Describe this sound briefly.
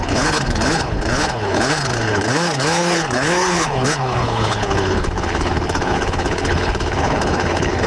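Motocross bike engine heard from a camera on its handlebars, revving up and down as it is ridden around a dirt track. The pitch climbs and drops again and again with throttle and gear changes, with a few stretches held steady.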